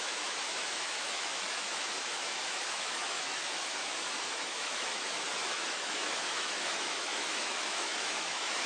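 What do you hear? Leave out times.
Waterfall pouring down a rock face: a steady rush of falling water.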